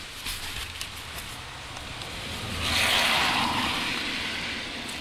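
Things being handled and shifted around inside a truck cab: a click at the start, then a rustling swell about three seconds in, over a low steady rumble.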